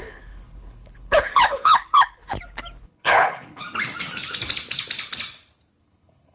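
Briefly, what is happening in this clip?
Two corgis snarling and growling at each other in a scuffle, in two rough bursts with a short silence between. Before that come a few short, wavering high-pitched cries.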